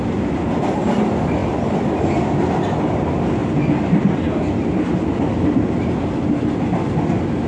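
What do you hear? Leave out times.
KRL Commuter Line electric train running at speed, heard from inside the car: a steady rumble of wheels on the rails, with a few sharp clicks scattered through it.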